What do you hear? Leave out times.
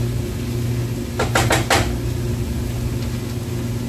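A wooden spoon knocked against the rim of a steel cooking pot.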